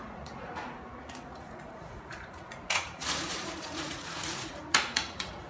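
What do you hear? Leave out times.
Wooden stick stirring a liquid egg and coconut-milk batter in a plastic bucket, knocking now and then against the bucket with irregular sharp clicks.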